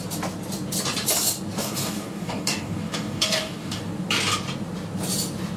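A chef's knife cutting carrot slices into julienne: irregular knocks and short clattering scrapes of the knife and utensils on a cutting board, over a steady low hum.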